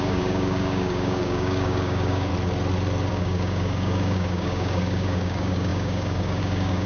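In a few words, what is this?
lawn mower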